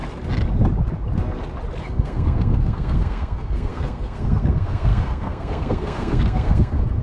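Strong wind buffeting the microphone, with choppy seawater slapping and splashing against the hull of a moving kayak.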